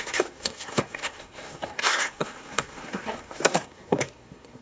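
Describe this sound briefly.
A taped cardboard box cut open with a single-edge razor blade and unpacked: short bursts of scraping, slicing and rustling.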